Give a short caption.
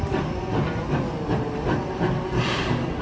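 Steam locomotive moving slowly.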